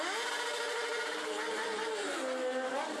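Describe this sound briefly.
Sport motorcycle engine revving up and down repeatedly during a stunt routine.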